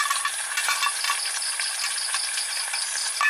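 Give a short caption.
A metal utensil stirring in a pan, with irregular clinks and scrapes in short clusters over a steady sizzling hiss of food frying.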